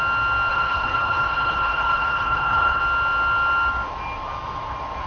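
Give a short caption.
Stepper motors of a delta 3D printer whining as the carriages move during auto-calibration.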